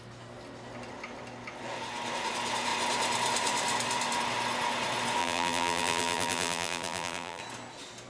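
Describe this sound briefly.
Motorised wiring-harness taping machine, its rotating head wrapping tape around the harness wires and run up and down in speed by a foot pedal.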